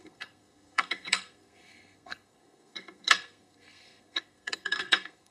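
A wooden blank being forced by hand onto the metal locating points of a lathe copier fixture: irregular clusters of sharp knocks and metallic clinks as it is worked into place.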